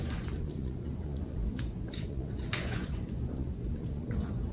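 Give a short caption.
A white slotted serving spoon tossing dressed macaroni salad with chopped romaine in a large glass bowl: faint wet squishing and stirring, with a few soft scrapes here and there.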